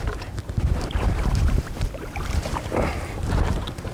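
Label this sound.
wind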